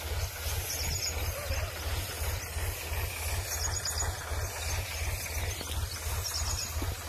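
Tractor engine running steadily with a low, even throb, driving a pump for a pesticide sprayer. A bird gives a quick run of high chirps three times.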